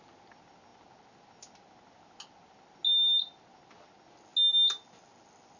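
Eaton Powerware PW5115 500i UPS being switched on: a couple of small clicks, then two short high-pitched beeps from its buzzer about a second and a half apart, with a sharp click at the second beep. A faint high whine sets in just before the second beep as the unit starts running.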